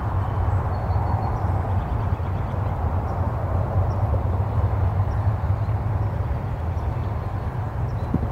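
Friesian-cross horse's hooves thudding on grass, growing distinct in the last few seconds as the horse nears, over a steady low background noise.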